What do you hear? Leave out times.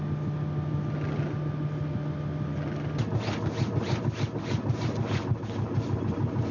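A boat's engine humming steadily.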